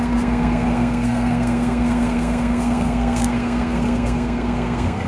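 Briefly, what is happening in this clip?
Steady mechanical hum.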